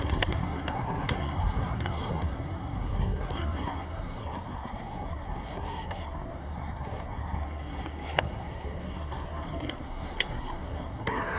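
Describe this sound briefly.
Boat motor running steadily, with wind rumbling on the microphone and a few light clicks.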